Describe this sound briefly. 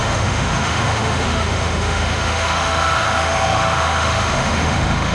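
Airbus H160 helicopter with its twin Safran Arrano turboshaft engines and Fenestron ducted tail rotor, hovering low and lifting away: loud, steady rotor and turbine noise with a thin, steady high whine on top.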